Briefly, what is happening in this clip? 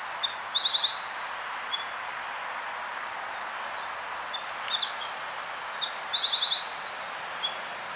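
Eurasian wren singing two long, loud phrases of rapid high trills and sharp notes.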